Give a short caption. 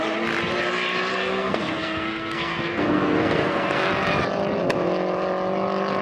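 Race car engines at full throttle, the pitch climbing through each gear and dropping back at every upshift, as several cars go by one after another.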